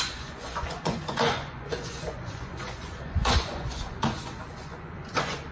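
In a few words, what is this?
clicks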